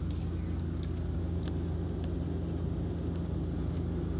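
Steady engine drone inside an airliner cabin while it descends to land, with a strong low hum under it. A few light clicks come in the first two seconds.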